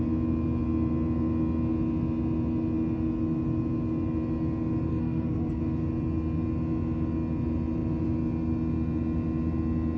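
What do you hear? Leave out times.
Cabin noise of a Boeing 737-900ER in its climb, heard from a window seat beside the wing: the CFM56-7B turbofans' steady drone, a deep hum with a few steady whining tones over the rush of air.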